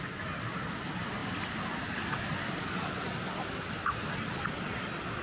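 Steady beach ambience of ocean waves washing ashore under a murmur of distant voices, with two brief high chirps about four and four and a half seconds in.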